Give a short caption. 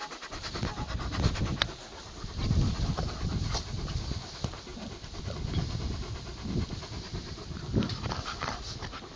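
An Alaskan Malamute and a Border Collie panting as they play-wrestle, with irregular bursts of breath noise.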